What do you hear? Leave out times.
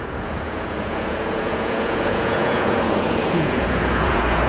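Bus driving past at close range.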